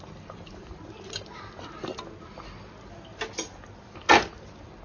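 A few light clinks and knocks of kitchen utensils against a steel pressure cooker pot over low room noise, the sharpest about two-thirds of the way through and a quick cluster near the end.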